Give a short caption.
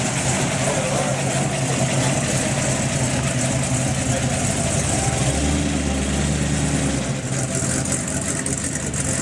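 Hot rod's engine running at low revs as the car moves off slowly.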